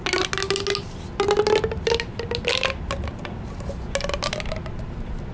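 A plastic pop tube fidget toy being stretched and squeezed, its corrugated ridges snapping open and shut in about five quick runs of clicks. A faint tone sounds under some of the runs.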